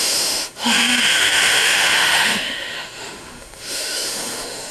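A woman breathing audibly through a held yoga pose: slow, deep, breathy breaths in and out. The strongest is from about one to two and a half seconds in, and a fainter one comes near the end.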